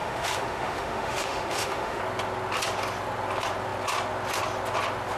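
A spoon pressing and tapping a crushed chocolate biscuit and melted butter base down into a springform tin, giving about a dozen light, irregularly spaced clicks.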